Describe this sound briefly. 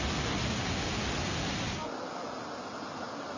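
Rushing floodwater.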